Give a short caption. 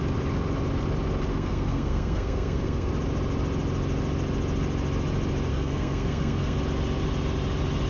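Helicopter in flight: a loud, steady drone of engine and rotor that does not change.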